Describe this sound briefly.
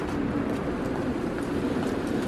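Low bird calls over a steady background of noise.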